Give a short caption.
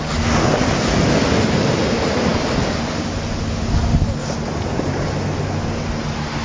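Small sea waves breaking and washing up a shingle beach in a steady rush.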